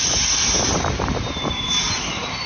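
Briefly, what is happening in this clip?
A Sydney Trains Waratah double-deck electric train pulls out of the station.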